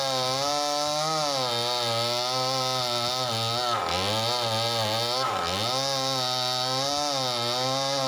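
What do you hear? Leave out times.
Stihl 070 two-stroke chainsaw cutting through mango wood, its engine pitch wavering up and down under load.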